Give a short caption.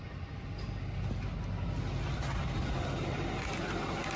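2018 Nissan Titan V8 engine idling with the climate control just switched back on, growing louder.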